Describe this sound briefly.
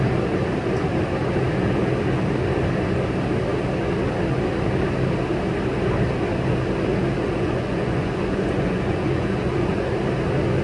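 Diesel semi-truck engine idling steadily, an even low hum with no revving or change in pitch.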